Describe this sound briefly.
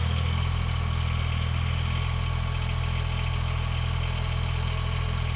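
Mahindra eMax 20S HST compact tractor's three-cylinder diesel engine running steadily as the tractor drives off.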